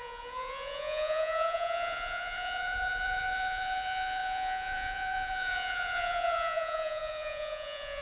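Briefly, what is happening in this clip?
Federal Signal 2001-130 outdoor warning siren sounding the attack signal.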